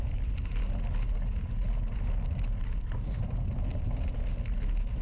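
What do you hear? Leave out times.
Bicycle tyres rolling over a gravel path, with a constant crunching crackle of small stones, and wind rumbling on the microphone from the riding speed.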